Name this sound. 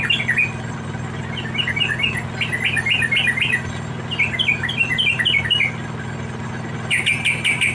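bulbul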